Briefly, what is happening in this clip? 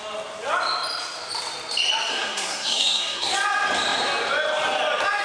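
Floorball played in an echoing sports hall: players shouting and calling, with frequent sharp clacks of sticks against the plastic ball.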